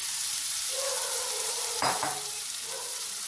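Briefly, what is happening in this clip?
Hot oil tempering sizzling steadily in an aluminium pan under freshly added soaked poha mixture.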